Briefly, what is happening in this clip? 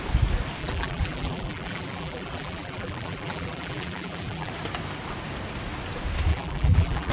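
Steady rain falling.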